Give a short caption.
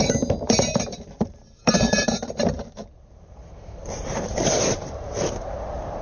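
Brass valves and fittings and copper pipe clinking and knocking against each other as they are handled in a plastic tote.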